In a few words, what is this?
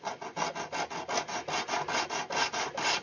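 file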